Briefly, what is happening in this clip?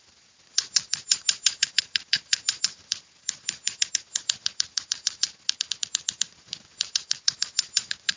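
Long fingernails tapping quickly on a blush compact's mirror.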